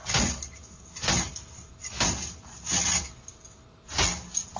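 Repeated heavy blows on a front door, about one a second, six in all, each a loud bang, heard through a Ring doorbell camera's microphone.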